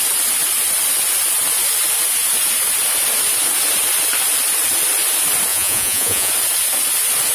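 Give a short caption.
Broccoli and carrot pieces sizzling and hissing steadily in hot oil in a frying pan.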